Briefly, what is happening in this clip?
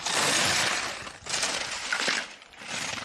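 Slalom skis' edges scraping and carving on hard-packed snow through quick turns.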